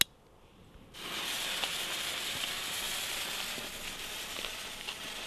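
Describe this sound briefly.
Comet Feuerdrachen handheld firework fountain burning with a steady hiss, after a few brief clicks.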